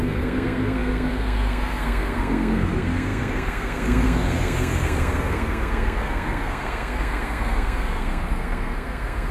East Beijing Road, Shanghai - The night streets sound
Walking on the road, Binaural recording, Zoom H6+ Soundman OKM II
Shanghai, China, 30 November